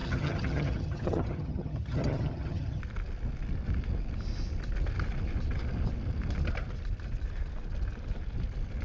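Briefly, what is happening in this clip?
Wind rushing over an action camera's microphone as a Scott Voltage 720 mountain bike rolls fast down a rocky dirt trail, with tyre noise on dirt and stones, the bike rattling, and sharp knocks over bumps.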